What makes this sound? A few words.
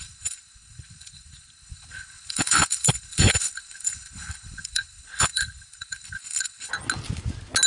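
goat bell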